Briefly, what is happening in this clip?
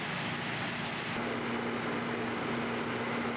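Fire-scene engine running steadily.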